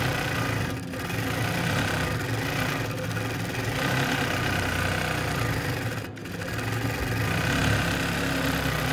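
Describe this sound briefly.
Longarm quilting machine running, its needle stitching rapidly through the quilt layers in a steady mechanical chatter.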